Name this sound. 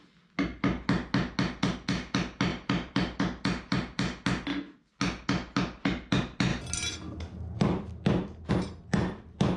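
hammer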